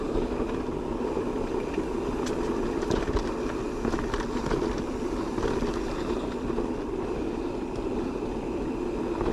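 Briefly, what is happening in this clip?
Electric mountain bike being ridden along a trail. A steady hum, likely from the drive motor, runs under tyre rumble, with many small clicks and rattles from the bike.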